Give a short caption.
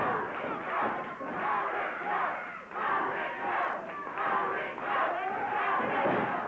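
Studio wrestling crowd yelling and shouting over a brawl in the ring, many voices at once, with a few dull thuds of bodies hitting the ring. The old videotape sound is muffled, with no high end.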